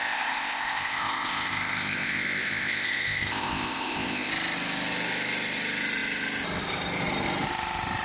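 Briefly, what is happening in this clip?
Electric motor and hydraulic pump of a raw-earth brick press running steadily, a constant hum with an irregular low rattle underneath.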